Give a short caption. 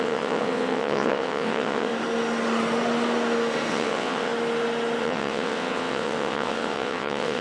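Caterpillar hydraulic excavator running and working close by: a steady diesel drone with a humming two-note tone that fades in and out as the machine works.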